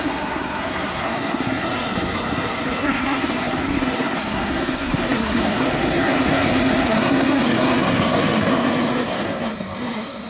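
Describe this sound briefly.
EU07 electric locomotive and its passenger coaches rolling slowly along the platform road.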